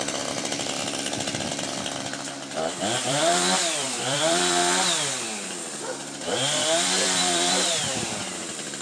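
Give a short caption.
Chainsaw running, idling in between three throttle-ups.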